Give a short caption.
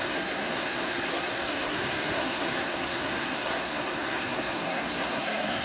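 Industrial heat gun running steadily, its fan giving a continuous rushing hiss with faint steady tones from the motor, as it melts and fuses a layer of beeswax encaustic.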